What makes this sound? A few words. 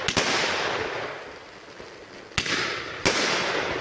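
fireworks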